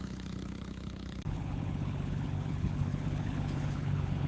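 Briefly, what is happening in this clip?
Garden tractor engines running hard under load while pulling a weight-transfer sled, the engine note changing from one pull to the next.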